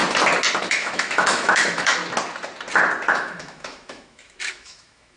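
A small group clapping by hand, the applause thinning out and dying away about four seconds in, with a couple of last stray claps after.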